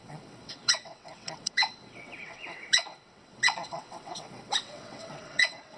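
An otter giving short, sharp, high-pitched squeaks, about one a second, six or so in all.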